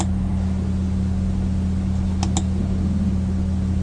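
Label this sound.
computer mouse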